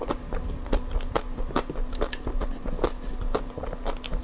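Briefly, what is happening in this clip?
Crunching and chewing of chocolate-coated ice cream: the hard chocolate shell cracks into many sharp crackles with each bite, and chewing goes on between bites.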